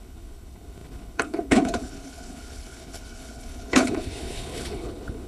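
Aiwa AD-S950 cassette deck's transport mechanism: a pair of clicks about one and a half seconds in as it engages, then a steady motor whir as the tape winds fast. Another click about four seconds in stops the wind, and the whir dies away.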